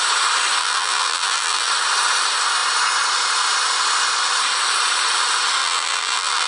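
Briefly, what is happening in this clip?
Hose-fed gas torch burning steadily as its flame chars the surface of carved wood.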